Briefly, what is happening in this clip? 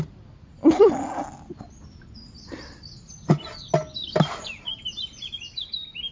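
Birds chirping, with about ten sharp clicks or taps at irregular intervals.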